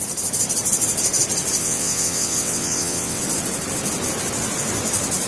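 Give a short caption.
Insects chirping.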